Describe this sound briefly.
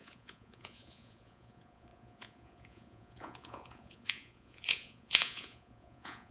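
Clear packing tape being pulled off its roll in short, loud rips, about half a dozen times at uneven intervals, with quieter crinkling and handling of the tape in between.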